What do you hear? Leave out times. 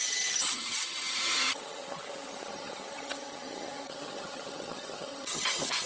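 Woodworking machines cutting hardwood.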